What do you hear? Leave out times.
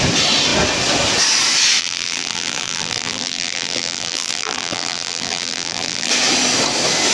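Steady, loud hissing machine noise from a wheel rim flash butt welding line.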